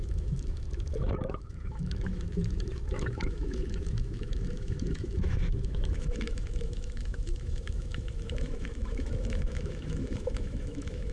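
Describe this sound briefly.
Seawater rushing and bubbling around an underwater action camera as divers fin through shallow water, loud and churning with many sharp knocks.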